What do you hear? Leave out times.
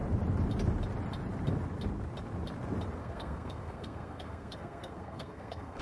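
Car driving on the road, heard as a steady low rumble that slowly fades.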